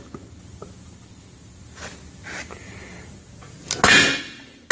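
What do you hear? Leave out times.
A wooden 4x4 block knocked about while being set up.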